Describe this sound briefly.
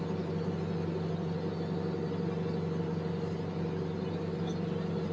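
Tracked excavator's diesel engine running at a steady speed while the upper structure slews round to the right.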